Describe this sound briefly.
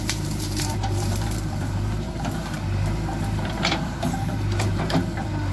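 JCB 3DX backhoe loader's four-cylinder diesel engine running steadily under load, with irregular sharp cracks and snaps of branches and brush breaking as the backhoe bucket tears through scrub.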